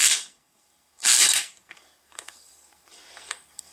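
Cordless power tool spinning a socket on a 1⅛-inch nut. It runs briefly and cuts off, then gives a second short burst about a second in as the nut comes off easily. A few faint metal clinks follow as the loose nut is handled.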